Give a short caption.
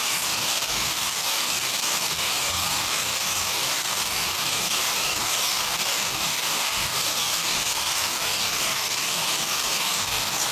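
Steady rain falling, an even hiss with a few faint scattered ticks.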